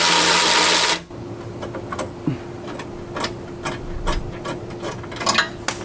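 A handheld power tool's motor whirring hard as it spins a rock-guard bolt loose, rising slightly in pitch, then cutting off about half a second in. Light clicks and knocks of metal and plastic follow as the bolt and guard are handled.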